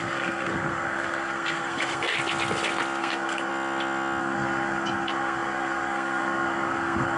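Small 12-volt portable tire inflator compressor running with a steady hum while it airs up a Jeep tire. A short run of clicks and knocks about one and a half to three seconds in.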